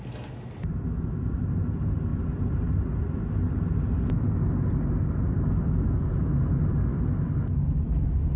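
Steady low rumble of road and engine noise inside a moving car's cabin, starting abruptly about a second in.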